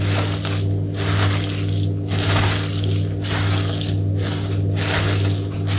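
Soft, faint squelching of a hand kneading soaked soya chunks with chopped tomato and spice paste in a glass bowl, in repeated irregular strokes. A steady low hum runs underneath.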